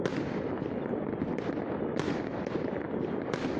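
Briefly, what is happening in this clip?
Many aerial fireworks going off across a whole city at once: a continuous dense din of overlapping bursts, broken by many sharper bangs at irregular intervals.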